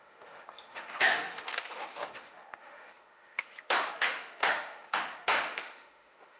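Paintball markers firing: sharp pops, one loud shot about a second in, then a quick string of about six shots, roughly three a second, between about three and a half and five and a half seconds in.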